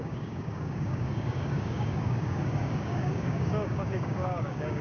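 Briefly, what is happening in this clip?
Dense city motorbike and scooter traffic: a steady, loud din of many small engines, with people's voices mixed in.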